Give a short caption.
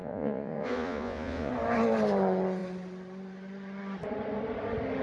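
Rally car engine revving hard through the gears, its pitch climbing and falling back again and again.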